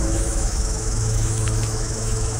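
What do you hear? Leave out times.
Steady, high-pitched chorus of insects singing outdoors.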